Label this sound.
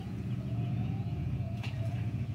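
vehicle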